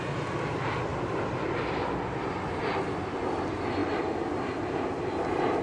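Jet noise from a JASDF U-125A search-and-rescue jet's two rear-mounted turbofan engines as it banks overhead: a loud, steady rushing.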